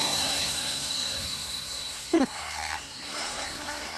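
An Align T-Rex radio-controlled helicopter flying fast and climbing away. Its high-pitched whine and rotor buzz fall in pitch as it pulls away. A single short, loud sound comes about halfway through.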